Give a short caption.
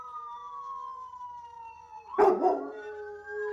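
A dog howls along with a passing ambulance's wailing siren.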